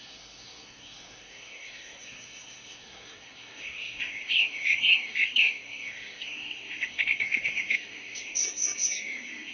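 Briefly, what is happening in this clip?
Several birds chirping, trilling and whistling over a steady background hiss.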